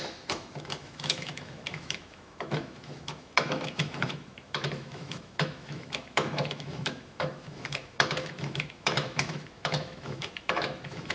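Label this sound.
ratchet wrench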